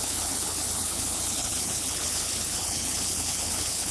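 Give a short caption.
Steady hiss of threshed pigeon pea grain pouring from a Preet 849 combine harvester's unloading spout onto a heap on a tarpaulin, with the combine running underneath.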